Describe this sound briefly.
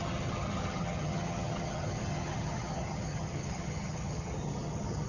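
Crickets chirping in a steady evening chorus.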